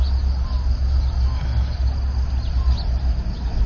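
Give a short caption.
Rural outdoor ambience: a steady high insect drone with scattered short bird chirps, over a continuous uneven low rumble.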